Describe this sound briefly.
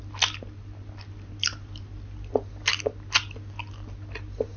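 A person chewing steamed momos close to the microphone.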